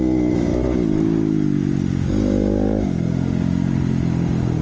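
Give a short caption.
Dirt bike engine heard from on board, revving up and falling back again and again as the throttle is opened and chopped around the track, with several sharp drops in pitch.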